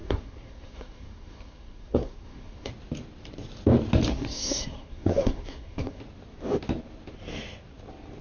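Scattered light taps, knocks and rustles of hands handling embroidery ribbon and fabric, with one sharper knock about three and a half seconds in.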